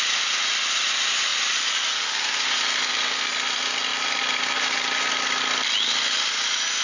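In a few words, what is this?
angle grinder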